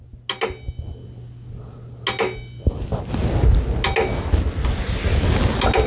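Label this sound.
relay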